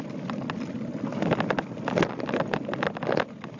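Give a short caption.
Voodoo Bizango mountain bike riding over a rough dirt trail: continuous rumble of the tyres on the ground, with dense irregular rattling and knocking from the bike and camera as they shake over stones, and wind on the microphone.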